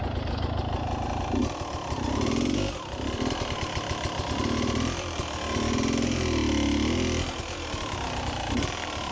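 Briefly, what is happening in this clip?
Enduro motorcycle engine heard from on the bike, revving up and dropping back again and again as the throttle is worked on a rough climb.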